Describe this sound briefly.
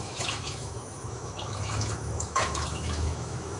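Thick sweet-potato gravy simmering in a pot.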